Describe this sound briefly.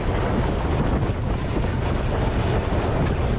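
A mule-drawn covered wagon rolling along a dirt road: a steady rumble and rattle of the wheels and wagon body, with faint scattered clicks.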